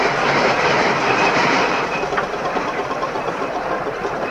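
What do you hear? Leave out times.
Small steam engines at work: a steady hiss and running noise of steam.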